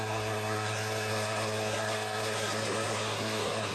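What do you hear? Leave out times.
Steady low hum, unchanging throughout, with fainter steady higher tones above it.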